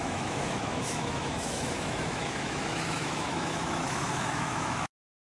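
Tour bus idling close by: a steady engine rumble under outdoor street noise, cutting off abruptly about four and a half seconds in.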